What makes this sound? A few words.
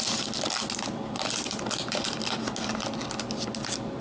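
foil wrapper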